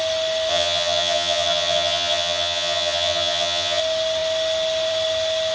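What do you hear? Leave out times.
Vacuum cleaner motor running steadily, with a constant whine over its airflow hiss.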